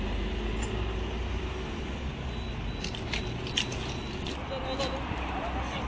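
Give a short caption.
A steady low rumble of road vehicles and traffic.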